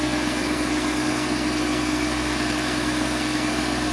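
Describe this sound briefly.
Boat engine running steadily while under way, heard from on board as a loud, even drone with a strong steady hum.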